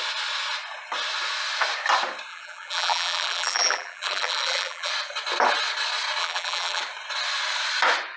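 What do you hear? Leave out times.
Ground turkey sizzling in a stainless steel pot as a spatula stirs it, knocking and scraping against the pot.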